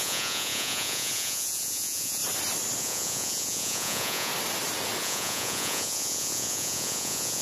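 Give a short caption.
Compressed air blowing into a skid steer's ECU connector and socket.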